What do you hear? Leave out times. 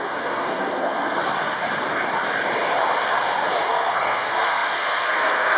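F-16 Fighting Falcon's Pratt & Whitney F100 turbofan jet engine at high power on the runway.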